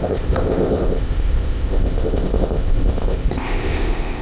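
Ballpoint pen scratching a run of quick short strokes on drawing paper, over a black tempera wash that is not yet dry.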